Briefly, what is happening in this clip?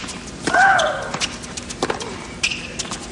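Tennis rally.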